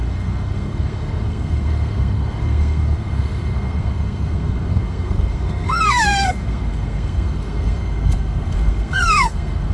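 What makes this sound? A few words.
otter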